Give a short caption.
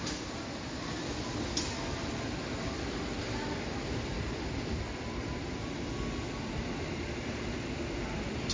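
CC 201 diesel-electric locomotive running light through a station.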